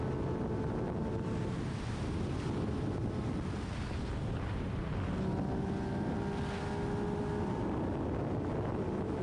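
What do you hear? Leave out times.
Yamaha MT-09 three-cylinder engine pulling steadily at high speed, around 200 km/h, under a heavy rush of wind on the microphone. The engine note holds nearly level, rising and falling slightly in pitch as the speed changes.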